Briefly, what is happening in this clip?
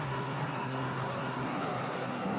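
Truck engine running steadily, driving a knuckle-boom log crane that holds a strapped tree-trunk section over the truck bed.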